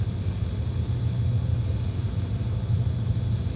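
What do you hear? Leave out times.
Steady low rumble with a faint hiss: background room noise in a church sanctuary during a silent pause.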